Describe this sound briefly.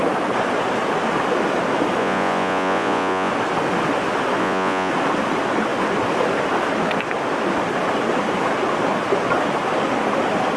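Forest stream running, a steady unbroken rush of water.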